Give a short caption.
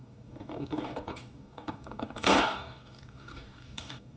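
Close-up hand handling of rubber balloons over a glass bowl: soft rustling.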